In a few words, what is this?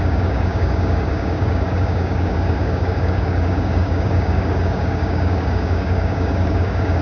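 diesel engine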